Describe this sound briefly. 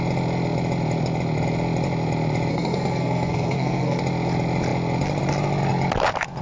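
Small two-stroke engine of a gas-powered RC Baja buggy, heard close up from the onboard camera, running at a steady, unchanging speed.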